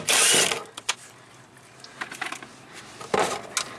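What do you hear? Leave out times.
Hand tools and plastic fasteners clicking, clattering and rattling as a car's plastic under-engine splash shield is worked loose.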